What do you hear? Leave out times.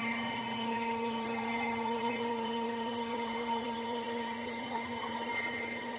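CNC router spindle milling a metal gun part: a steady high whine made of several tones, with the cutting noise of the bit in the metal.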